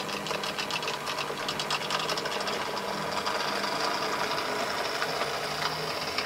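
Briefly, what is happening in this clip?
Electric motor and gears of a much-modified 1970s Minitrix Warship diesel model locomotive (2mm finescale) running noisily along the track, a steady high whirring buzz with fast fine rattling.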